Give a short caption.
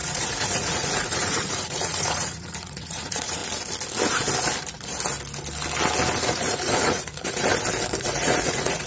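Clear plastic bag crinkling and rustling loudly as a cap is worked out of it.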